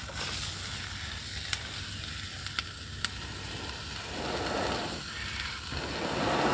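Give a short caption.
Three long puffs of air blown through a hollow aluminium arrow shaft used as a fire-blowing tube, the last the longest and loudest, over a steady low hiss with a few faint crackles.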